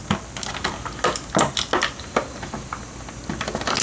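Clear plastic blister tray clicking and crinkling as small spare action-figure hands are pried out of it: scattered faint clicks, busier near the end.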